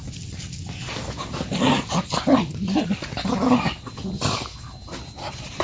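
Dog chewing and gnawing on something held between its paws, with irregular crunching clicks and a few short low growls in the middle.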